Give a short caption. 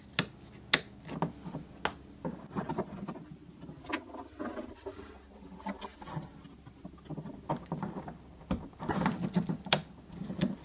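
Scattered light clicks and handling noise as crimped spade connectors are pushed onto the terminals of a plastic dual rocker switch and the switch is worked into its wall opening.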